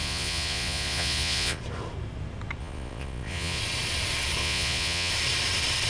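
Two long draws on a Horizon Tech Vertex Plus rebuildable tank atomizer firing at 50 watts on a standard coil: a steady hiss of air and vapour through the tank for about two seconds, a pause, then a second hiss of about two and a half seconds.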